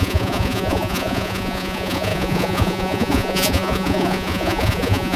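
Low murmur of several voices talking nearby, over a steady background, with one brief sharp click about three and a half seconds in.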